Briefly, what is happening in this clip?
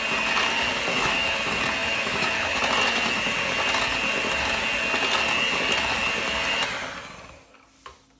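Electric mixer beating cream cheese and vanilla extract, running steadily at high speed with a whine.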